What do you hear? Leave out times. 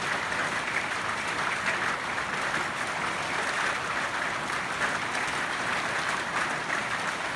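Hailstorm: hail and rain pelting a lawn and paved yard, a loud, steady, dense patter of countless small impacts.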